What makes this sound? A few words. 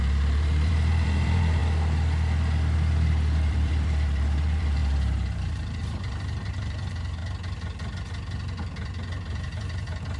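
vehicle engine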